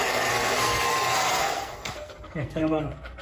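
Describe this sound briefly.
Hand-held hair dryer blowing steadily while drying a chow chow's coat, a rush of air with a faint steady whine.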